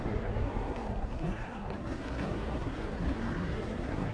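Surf washing and breaking against the rocks of a jetty, a steady rush of water, with wind rumbling on the microphone.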